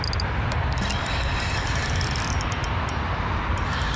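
Spinning reel being cranked to bring in a small hooked bass, with scattered light clicks over a steady low rumble of wind on the microphone.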